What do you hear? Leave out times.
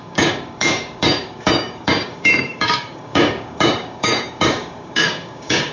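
Hand hammer driving a drift through a hot steel bar over the anvil's hole, opening out a punched hole.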